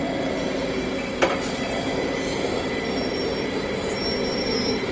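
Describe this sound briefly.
Stadler FLIRT electric multiple unit pulling away from a station platform, its running noise building as it starts to move.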